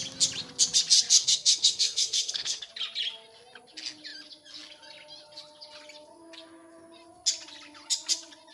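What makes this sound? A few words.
budgie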